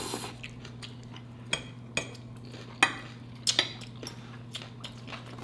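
Cutlery clinking against plates while eating, a handful of short, sharp clicks at uneven intervals, over a steady low hum.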